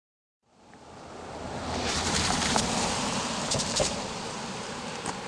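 A car passing on a wet road, its tyres hissing: the sound builds about half a second in, peaks near the middle, then fades as the car moves away.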